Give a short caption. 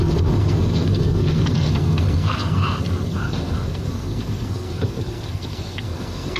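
Car road noise heard from inside the cabin.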